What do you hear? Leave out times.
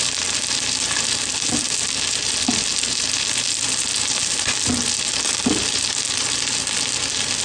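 Tilapia fillet pan-frying in oil in a skillet: a steady sizzle with scattered small crackles.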